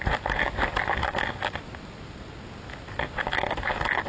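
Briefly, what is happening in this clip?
Underwater crackling and clicking picked up in shallow lake water over a pebble bottom. It comes in three bursts.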